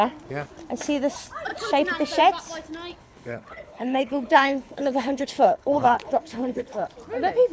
Efford Walk One: More on Efford Fort - More on Efford Fort